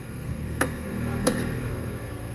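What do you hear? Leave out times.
Metal spatula clicking and scraping against a wok as pork and potato curry is stirred, with several sharp clicks spread through, over a low steady hum.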